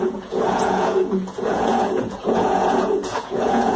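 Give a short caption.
Electrolux LF11 top-loading washing machine agitating a load in water.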